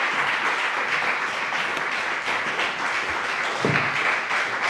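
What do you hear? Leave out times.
Audience applauding, starting suddenly and holding steady.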